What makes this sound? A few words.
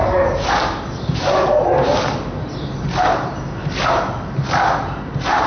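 squeegee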